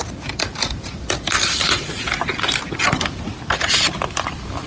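Pages of a picture book being turned by hand: faint paper rustles with a few light clicks and taps in the first two seconds, and another rustle about four seconds in.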